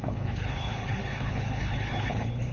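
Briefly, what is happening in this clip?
Kobelco SK23 mini excavator's diesel engine running at working revs.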